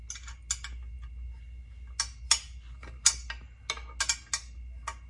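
Irregular sharp metallic clicks, about a dozen, as a hex key (L key) is worked by hand on the screws of a Can-Am Ryker's plastic back-seat rack.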